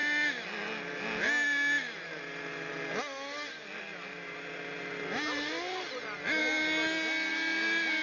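Several radio-controlled cars' motors whining, holding steady high tones while other pitches swoop up and down with the throttle. The sound drops back about two seconds in and comes back louder about six and a half seconds in.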